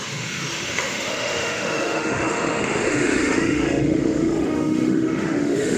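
An engine droning steadily, growing louder over the first few seconds and then holding.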